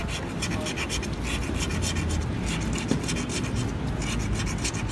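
A coin scratching the coating off a paper lottery scratch card, in rapid short scraping strokes.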